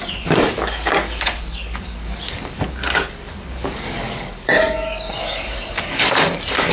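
Parts of a methanol injection kit being handled and set down: scattered clicks, knocks and clinks. One sharper clink about four and a half seconds in rings briefly.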